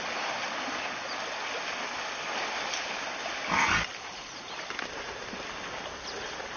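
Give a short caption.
Outdoor ambience at a waterhole with a herd of Cape buffalo: a steady high-pitched drone over a hiss, with scattered faint animal sounds.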